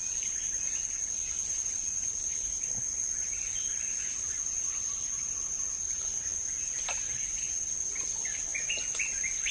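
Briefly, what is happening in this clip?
Insects singing: one steady, high-pitched whine that does not let up, with short chirps scattered through it.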